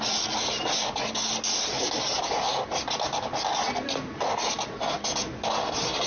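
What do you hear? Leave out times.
A thin marker rubbing and scratching over a canvas textured with modeling paste as lines are drawn. It is a run of quick, irregular strokes with short pauses between them.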